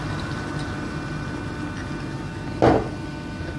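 White wine simmering around veal steaks in a frying pan, a faint steady hiss that slowly dies down, with one sharp knock about two and a half seconds in.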